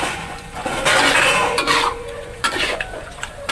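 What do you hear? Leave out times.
A metal spatula stirs and scrapes around an aluminium wok while squid and tomatoes sizzle in their black ink with sweet soy sauce.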